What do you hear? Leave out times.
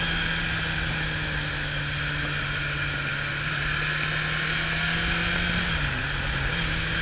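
Kawasaki Zephyr 750's air-cooled inline-four engine running on the road.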